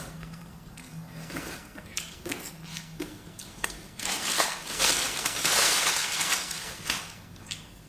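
Close-up eating sounds: small clicks and smacks of fingers in food and of chewing, with a loud crunching, crackling spell in the middle lasting about three seconds.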